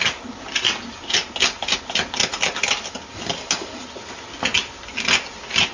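Farrier's hoof knife scraping and paring a horse's hoof sole, in short strokes about two or three a second.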